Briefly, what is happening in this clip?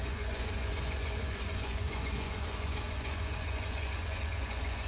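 A 350 cu in Chevrolet small-block V8 with a 282 cam idling steadily, heard with the hood open.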